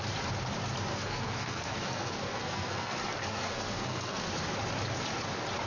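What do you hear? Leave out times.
Heavy rain falling steadily, a dense hiss of drops with scattered sharper ticks.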